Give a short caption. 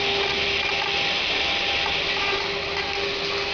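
CNC stone engraving machine's spindle running with a steady tone while its carving bit grinds into stone, a continuous gritty scraping that swells and eases a little.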